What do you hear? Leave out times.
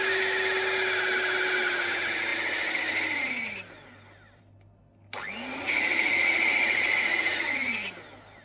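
Electric hand mixer running, its motor whirring steadily as the beaters whip batter in a bowl.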